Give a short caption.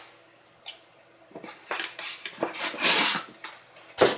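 Cardboard box and its paper and pulp packaging being handled: irregular rustling, sliding and scraping.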